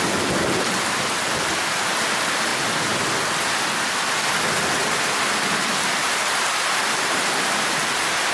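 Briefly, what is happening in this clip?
Heavy rain pouring steadily, a loud even hiss.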